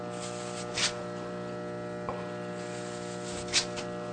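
Steady low electrical mains hum, with two brief soft rustles, one about a second in and one near the end.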